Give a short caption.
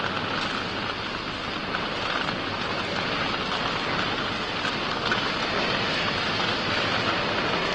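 A large fire burning.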